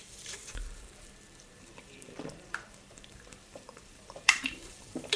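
A man drinking cola from a plastic bottle: soft gulping and swallowing with small clicks, then a louder rush of noise near the end.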